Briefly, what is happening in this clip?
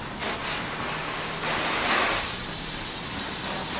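Garden hose spray wand spraying water onto a car's body.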